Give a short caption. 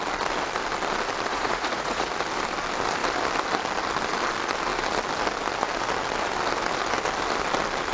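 Steady rain falling, an even hiss that keeps on without a change.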